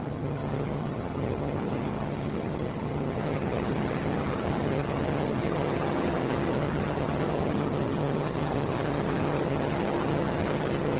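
Ocean surf breaking and washing up the beach, a steady rushing that swells now and then, with wind buffeting the microphone.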